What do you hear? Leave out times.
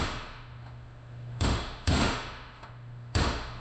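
Hammer striking a metal punch to drive a needle post into the planet gear cage of a torque hub final drive's inner gear set.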